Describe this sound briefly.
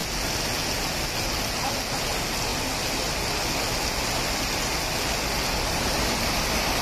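Heavy rain pouring down, a steady dense hiss of drops on wet pavement and the shelter roof, with runoff spilling from the roof edge.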